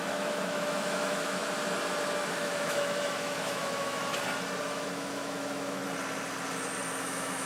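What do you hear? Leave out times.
1980 Case 1845 skid-steer loader's engine running steadily as it works.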